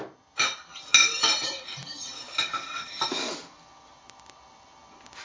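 Hard objects clattering and clinking as they are handled, with many sharp knocks for about three seconds, then a faint hiss with a few light clicks.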